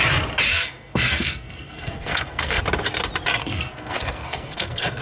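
Sheet-metal ash bucket of a charcoal kettle grill being handled: two short scraping rushes at the start, a sharp metal clank about a second in, then a run of light clicks and rattles.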